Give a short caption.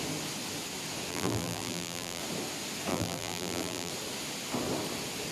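Stamping press running a progressive die that punches iron heads for cabinet hinges.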